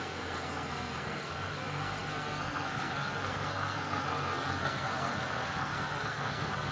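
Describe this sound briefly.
JCB 2DX backhoe loader's diesel engine running and revving up and down in surges as it works the loader arm and drives.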